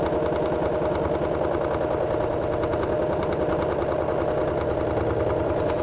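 Domestic sewing machine stitching steadily at speed during free-motion quilting: a rapid, even run of needle strokes over a steady motor hum.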